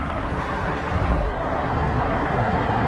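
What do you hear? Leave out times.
City road traffic passing steadily.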